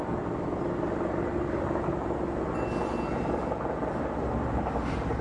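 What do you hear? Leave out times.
Kintetsu express train made of an 8000-series and a 9020-series set coupled together, running at the platform: a steady rumble of motors and wheels on the rails.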